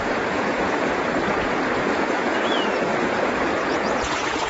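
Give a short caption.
Steady rush of a shallow stream and river flowing over rocks, with a few faint high chirps.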